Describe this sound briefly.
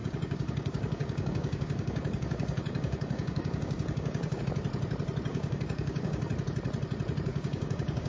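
Small engine of an outrigger fishing boat (bangka) running steadily under way, with a fast, even pulsing beat.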